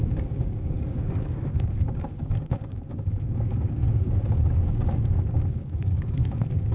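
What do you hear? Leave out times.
Wind rumbling on the microphone of a bike-mounted GoPro action camera, with the bicycle rattling over paving stones.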